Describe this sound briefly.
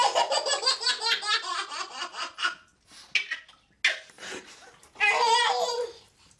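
Babies laughing hard.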